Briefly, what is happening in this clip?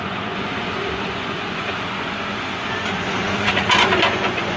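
Breaded corned beef pies frying in hot oil in a pan, with a steady sizzle. A few sharp clicks of a utensil against the pan come through it.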